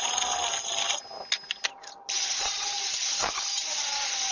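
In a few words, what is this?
welding and grinding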